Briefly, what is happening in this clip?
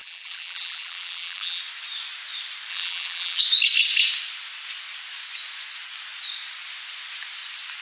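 Forest songbirds singing and calling.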